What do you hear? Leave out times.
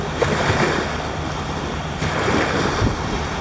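Sea waves washing in repeated swells, with wind buffeting the microphone.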